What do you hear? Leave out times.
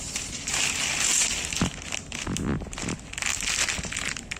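Thin clear plastic packets crinkling and crackling as they are picked up, squeezed and shuffled through by hand, in irregular bursts.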